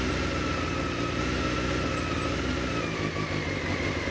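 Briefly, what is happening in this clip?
1991 Honda CBR600F's four-cylinder engine idling steadily, with an even whine over the exhaust note.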